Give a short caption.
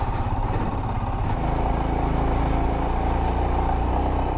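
Single motorcycle engine running steadily at low trail speed over a rough dirt track.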